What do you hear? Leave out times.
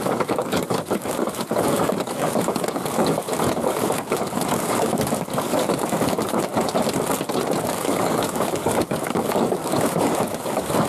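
Golf-ball-sized hail pelting a vehicle: a dense, steady clatter of countless impacts that never lets up.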